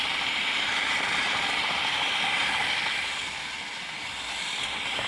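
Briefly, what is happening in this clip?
Food processor running continuously, grinding dry, freezer-hardened kunafa (shredded kataifi dough) into fine crumbs.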